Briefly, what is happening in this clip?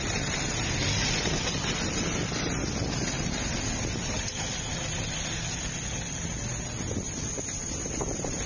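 Ride noise from inside a moving open-sided vehicle: the engine running under a steady rush of wind on the microphone.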